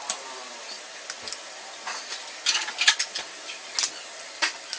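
Irregular light clicks and clinks of cookware being handled on a gas stove, a cluster of them about three seconds in.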